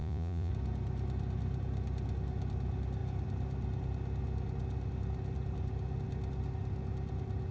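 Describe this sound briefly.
Cummins ISX 11.9 L six-cylinder diesel engine of a 2014 Motor Coach Industries D4500CT coach running at a steady engine speed: a low drone with a steady mid-pitched hum over it, unchanging throughout.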